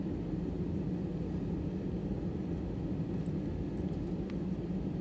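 Airbus A320 cabin noise heard from a window seat: a steady low rumble with a hum from the engines idling while the jet holds on the runway before the takeoff roll.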